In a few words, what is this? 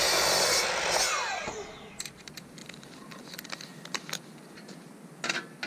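miter saw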